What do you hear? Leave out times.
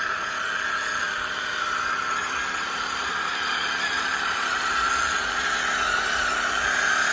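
DXR2 radio-controlled model bulldozer running hard on loose gravel.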